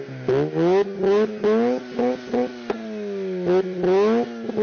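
Mazda RX-8's twin-rotor Wankel rotary engine being revved, its pitch jumping up in quick blips and falling back, over and over.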